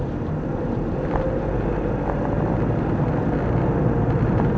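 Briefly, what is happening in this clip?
Car driving, heard from inside the cabin: steady engine and road rumble.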